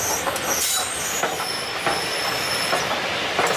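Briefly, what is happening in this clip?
BR Mark 1 passenger coaches rolling past close by: a steady rumble of steel wheels on rail, with clacks over the rail joints and short high-pitched wheel squeals.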